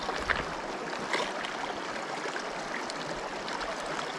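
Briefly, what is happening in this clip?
Shallow creek water running steadily over rocks and small rapids.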